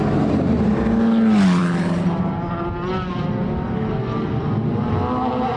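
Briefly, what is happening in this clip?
Racing car engines running at high revs as several cars pass, one after another. Each time, the engine note falls in steps.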